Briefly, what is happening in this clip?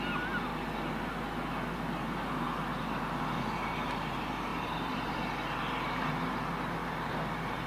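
Diesel shunting locomotive's engine running steadily at a steady drone.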